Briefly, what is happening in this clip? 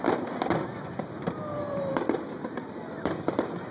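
Fireworks display.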